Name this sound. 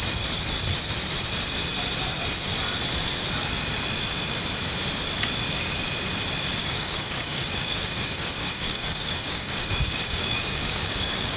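insect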